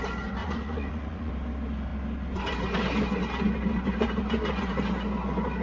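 Tractor-driven PTO stump grinder running: a steady engine hum under a steady high whine from the spinning cutter wheel. From about two and a half seconds in, a louder rough, rattling, crackling noise joins as the teeth chew into the wood and dirt of the stump.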